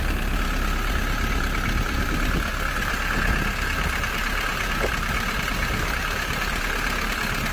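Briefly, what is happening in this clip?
Kia Bongo III truck's diesel engine idling steadily, heard close up at the engine bay.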